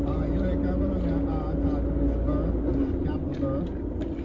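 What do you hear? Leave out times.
Steady hum of a car idling, heard inside the cabin.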